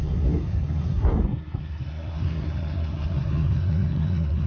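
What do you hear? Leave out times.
GMC Sierra 2500HD pickup's engine idling steadily with a low rumble.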